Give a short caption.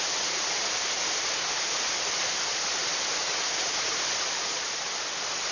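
Tall mountain waterfall pouring down a rock face, heard close up from its plunge pool: a loud, steady rushing hiss.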